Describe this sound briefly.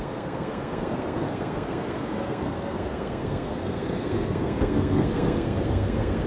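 Ocean swell surging and washing white against a rock wall, with wind buffeting the microphone.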